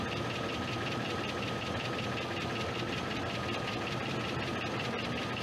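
Pickup truck's gasoline engine idling steadily, turning a newly fitted alternator. A fast, even ticking and a faint steady whine sit over the running.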